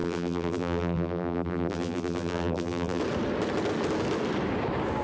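Many fireworks going off at once: a dense, continuous crackle of overlapping bangs with no let-up.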